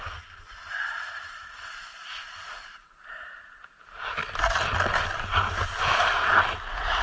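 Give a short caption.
Snowboard scraping and sliding on groomed snow, with wind rumbling on the camera microphone.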